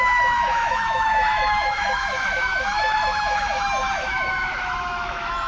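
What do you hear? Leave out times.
Emergency-vehicle sirens sounding together.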